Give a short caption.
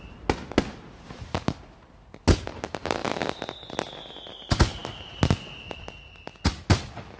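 A fireworks display: aerial shells bursting in rapid, irregular bangs.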